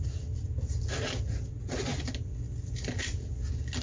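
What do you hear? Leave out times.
Scissors cutting and scraping through the packing tape on a cardboard shipping box, with several sharp ticks and taps.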